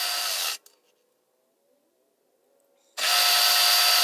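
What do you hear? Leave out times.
Milling machine spindle running with a boring bar cutting a hole in cast aluminium, a steady whine with a few fixed tones.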